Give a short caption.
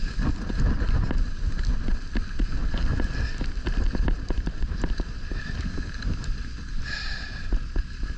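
Skis running and scraping over groomed snow, with wind rumbling on the microphone.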